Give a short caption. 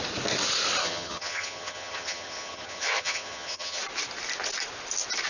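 A knife cutting corrugated cardboard in short, irregular scraping strokes.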